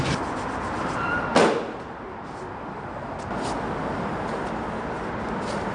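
A single sharp landing impact about one and a half seconds in, a parkour athlete's shoes hitting the ground after a jump, with a short squeak just before it. A steady urban background hum runs underneath.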